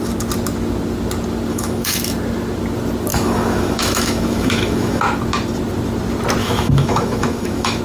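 Light clicks and taps of metal and plastic parts as a Matala Hakko 60L diaphragm air pump is handled and taken apart by hand. They come scattered, a few seconds apart, with one duller knock about six and a half seconds in.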